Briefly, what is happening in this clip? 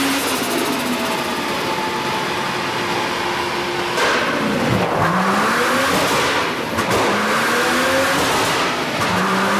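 Turbocharged Toyota 1FZ straight-six in a Land Cruiser 70-series, running under load on a chassis dynamometer.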